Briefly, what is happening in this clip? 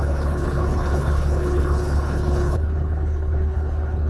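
Small waves washing over a stony shoreline.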